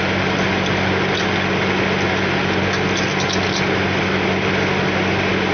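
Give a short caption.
Steady low electrical hum, with a few faint, short sticky clicks from hands rubbing a spice paste into whole raw fish.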